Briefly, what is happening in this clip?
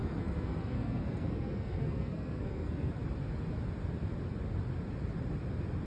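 Steady rush of water from Niagara's Horseshoe Falls and the churning basin below, an even noise heaviest in the low end.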